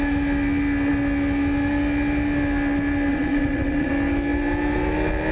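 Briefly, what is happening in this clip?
Sport motorcycle engine heard from a camera on the bike, its revs rising and falling through the bends.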